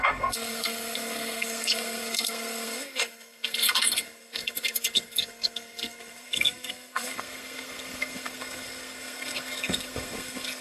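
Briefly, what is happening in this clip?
Engine of a truck-mounted tube-well drilling rig running steadily, its pitch shifting a few times, with scattered clicks and knocks.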